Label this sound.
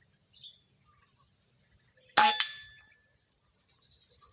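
air rifle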